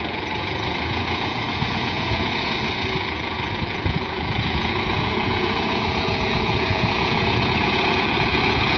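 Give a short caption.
Belarus tractor's diesel engine running as the tractor drives closer, growing steadily louder.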